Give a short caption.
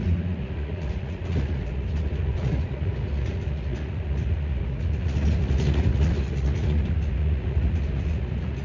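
Electric bus running, heard from inside the passenger cabin.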